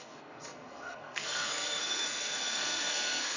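A cordless drill starts up about a second in and runs at a steady speed with a high whine, boring the hole for the fore-end sling swivel stud in the rifle's wooden stock. Before it starts there are a few light handling clicks.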